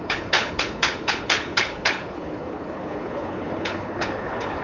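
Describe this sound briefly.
A steady outdoor background hum.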